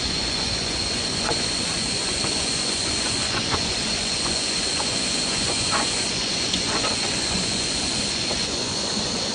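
A steady high-pitched insect drone with a hiss above it, and a few faint clicks and taps as a thin bamboo strip is threaded and pulled tight around bamboo poles.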